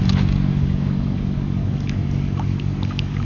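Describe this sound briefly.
A steady low motor hum.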